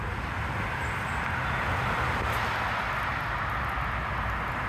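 Loud, steady rush of fast road traffic on the nearby A64 dual carriageway, tyre and engine noise blended into one continuous sound with a low rumble beneath.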